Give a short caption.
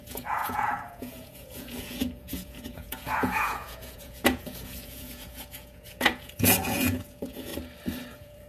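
Gloved fingers scraping old plumber's putty off the rim of a stainless steel sink's drain opening: a run of short scrapes and clicks.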